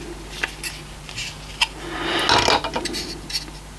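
Small hard-plastic clicks and clatter as a projector's small blower fan is handled and pulled from its plastic bracket, with one louder clatter about halfway through.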